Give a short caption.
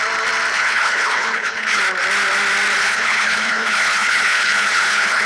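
Renault Clio Cup race car's four-cylinder engine running hard under racing load, heard from inside the stripped cabin with loud wind and road noise.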